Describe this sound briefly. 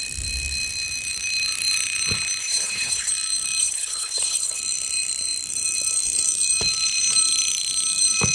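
Alarm pocket watch's built-in alarm ringing.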